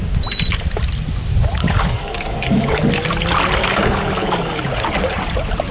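Water lapping and sloshing against the hull of a small aluminum jon boat, with a steady low wind rumble on a GoPro microphone and scattered light clicks, busiest around the middle.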